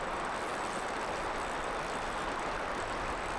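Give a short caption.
Steady rushing of a mountain river.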